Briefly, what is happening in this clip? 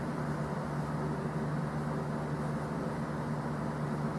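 Steady low machine hum at an even level.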